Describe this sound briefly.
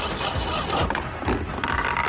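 A marble rolling and rattling through the plastic and metal tracks of a marble run built from Dyson parts, a busy stream of rapid clicks.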